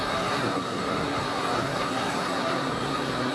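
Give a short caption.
Electric motor and propeller of a Phoenix 2000 RC motor glider whining steadily in flight, heard from the model's onboard camera over loud rushing wind.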